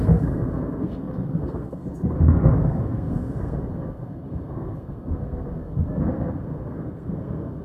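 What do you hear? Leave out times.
Thunder rumbling in a thunderstorm.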